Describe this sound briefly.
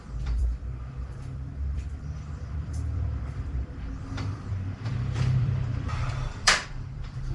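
Clicks and knocks of a bicycle being handled and repositioned in a workshop repair stand.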